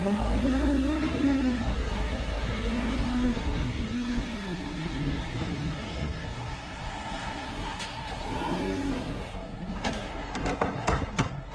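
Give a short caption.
New Way Mamba automated side-loader garbage truck: the engine is held at a steady raised speed while the arm works, with a stretch of clattering as a cart of organics is dumped into the hopper.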